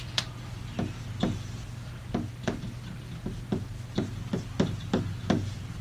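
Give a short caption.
Marker drawing on a whiteboard: a run of short taps and scrapes as the lines go down.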